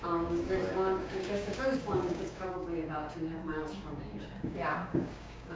neoscenes: tea in St. Elmo
CO, USA